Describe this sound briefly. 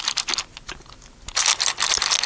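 Fast, light finger tapping on a small hard object held right at the microphone.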